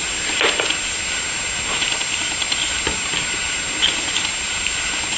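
A few light clicks and taps as a plastic 120 mm computer fan is handled and turned over, the clearest about half a second in, over a steady background hiss.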